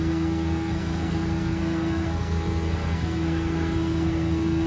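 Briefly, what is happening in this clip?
Heavy diesel machinery running steadily.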